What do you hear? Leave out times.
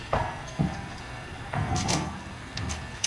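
Plastic Connect Four checkers clicking and knocking as they are handled and one is dropped into the grid.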